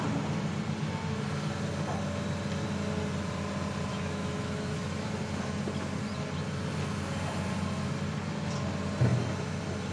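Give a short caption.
Hitachi Zaxis 200 crawler excavator's diesel engine running steadily under load as the machine digs and swings its bucket.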